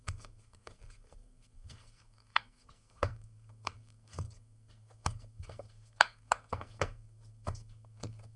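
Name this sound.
pop it toy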